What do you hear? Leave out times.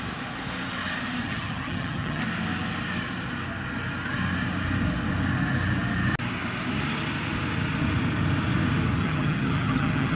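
Diesel farm machinery running steadily.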